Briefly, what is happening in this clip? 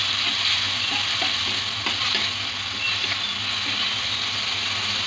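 Ground spice paste sizzling in oil in an aluminium wok while it is stir-fried, with the metal spatula scraping and tapping against the pan now and then.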